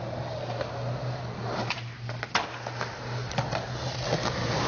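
Skateboard wheels rolling on pavement over a steady low hum, with several sharp clacks of the board hitting the ground. The loudest clack comes about two and a half seconds in.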